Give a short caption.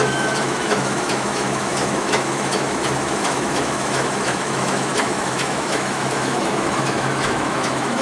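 Black treadle sewing machine running steadily as it stitches cloth.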